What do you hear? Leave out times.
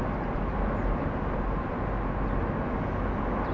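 Car driving along a road: steady engine rumble and tyre noise.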